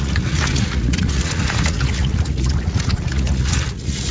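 Wind rumbling on the microphone over sloshing sea water, with scattered small clicks and knocks.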